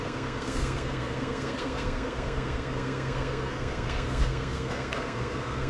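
Steady low mechanical hum of a running fan or air-conditioning unit, with a few faint light clicks and rustles of cards being handled.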